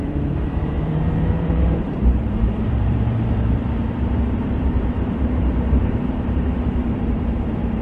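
Car engine and tyre-road noise heard from inside the car as it accelerates: the engine note rises, drops suddenly about one and a half seconds in at a gear change, then runs steadily.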